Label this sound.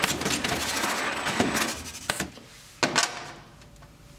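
banding machine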